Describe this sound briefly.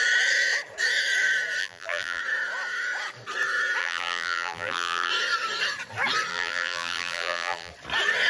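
A wild boar squealing while a pack of hunting dogs barks and yaps at it as they hold it at bay. It opens with a series of long, high squeals.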